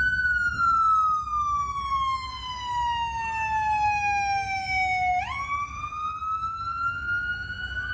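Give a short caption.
Emergency vehicle siren on a slow wail.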